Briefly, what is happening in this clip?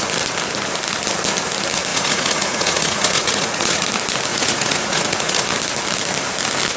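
Bright Star Vapouriser giant finale fountain firework burning: a continuous hissing spray of sparks, thick with fine crackling.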